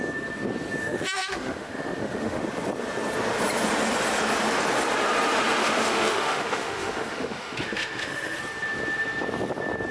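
A TEP70S diesel passenger locomotive approaches with its engine running. Over it, a level-crossing warning signal sounds a steady high tone, which drops out in the middle while a louder rushing noise swells for a few seconds.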